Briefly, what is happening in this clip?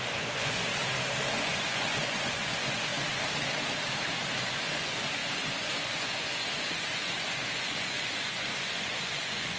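Märklin model freight train rolling past close by.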